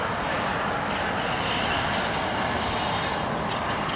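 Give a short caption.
NJ Transit electric commuter train (ALP-46A locomotive with Comet V cars) approaching around a curve.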